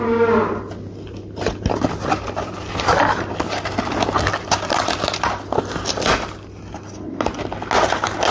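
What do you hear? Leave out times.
Cardboard box being handled and opened by hand: rustling and sliding of the sleeve and inner box.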